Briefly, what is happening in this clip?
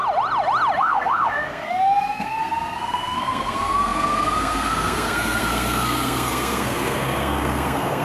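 Scania 94D fire engine's siren sounding on an emergency run: a fast yelp.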